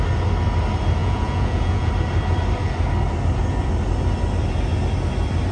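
Loud, steady low rumble with a rushing haze, the sound of a moving vehicle's motor with wind on the microphone.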